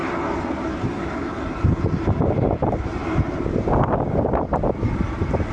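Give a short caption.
Steady aircraft turbine noise on an airport apron, a continuous whine with a couple of held tones.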